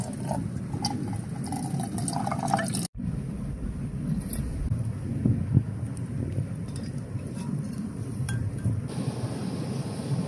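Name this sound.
water pouring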